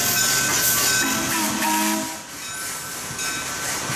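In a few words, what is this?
steam train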